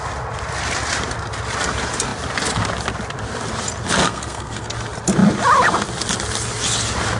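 Fabric rustling and scraping as a padded nylon glider bag is pulled along over a rigid hang-glider wing, with a few sharper knocks and scrapes about halfway through and just after.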